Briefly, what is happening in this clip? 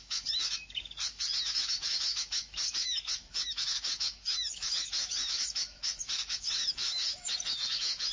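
A flock of birds squawking and chattering in the trees: a loud, dense, unbroken din of high, wavering calls.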